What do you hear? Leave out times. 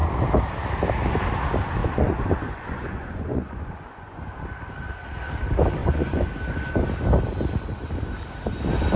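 Jet airliner passing overhead.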